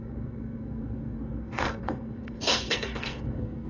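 Handling noise: a few sharp clicks and light knocks, two at about two seconds in and a quick cluster a second later, over a faint steady hum.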